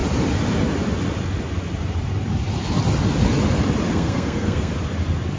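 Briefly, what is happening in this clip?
Small waves breaking and washing up a sandy beach.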